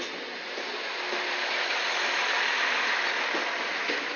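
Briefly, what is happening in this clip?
NS DM '90 diesel multiple unit rolling slowly past at close range, its engine and wheel noise swelling as the cars pass.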